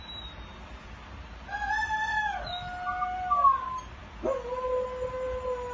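Dog howling in its rooster-like 'crowing': two long howls, the first starting about a second in, wavering and ending on a higher note, the second sweeping up quickly and then held on one steady note.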